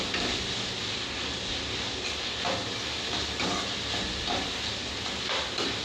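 Chopped tomatoes and onion sizzling in oil in a kadai, stirred with a steel spatula that scrapes and taps against the pan several times.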